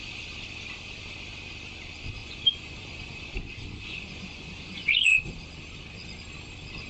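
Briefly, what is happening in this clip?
Steady chorus of insects chirring.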